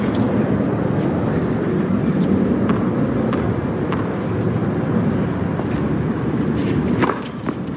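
A tennis ball is bounced lightly a few times on a hard court before a serve, then there are two or three sharp racket hits near the end as the serve and the return are struck. A steady low background murmur of the stadium runs underneath.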